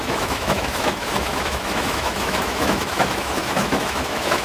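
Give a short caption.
Close-miked eating by hand: chewing, lip smacks and small wet clicks of rice, fish and fried egg, over a steady hiss of rain.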